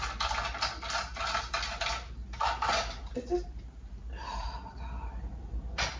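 Light clicking and rattling of a ring light and its stand being handled and adjusted: a quick run of taps for the first two seconds or so, then a few single clicks.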